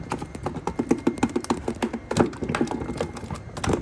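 Freshly netted live crucian carp flopping and slapping about, a rapid, irregular patter of wet slaps and knocks, several a second.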